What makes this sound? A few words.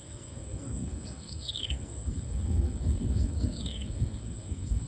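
bird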